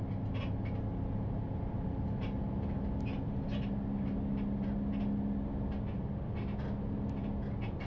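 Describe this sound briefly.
City bus engine and drivetrain running while the bus drives along, heard inside the passenger cabin, with a steady low hum whose note shifts a few times. Frequent light clicks and rattles sound over it.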